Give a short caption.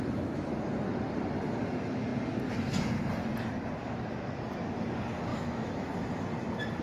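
Double-stack container train's cars rolling past: a steady, continuous noise of steel wheels on rail.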